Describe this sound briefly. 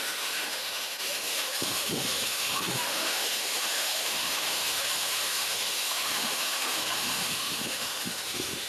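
Water jet of an artificial waterfall pouring into a pool.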